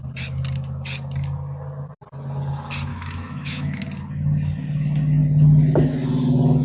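Aerosol spray-paint can hissing in several short bursts, then a longer spray from about two-thirds of the way in, over a steady low hum.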